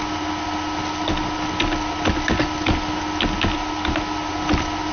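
Computer keyboard keystrokes typed slowly, one key at a time, as irregular single clicks, about a dozen in all, over a steady hum.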